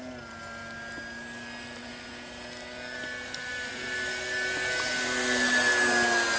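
Electric motor and propeller of a Gee Bee R3 RC model plane whining in flight. The pitch shifts with the throttle, it gets louder about five seconds in as the plane comes nearer, and the pitch drops near the end as it passes.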